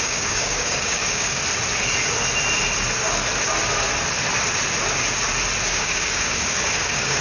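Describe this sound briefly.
A steady, high-pitched hiss of background noise.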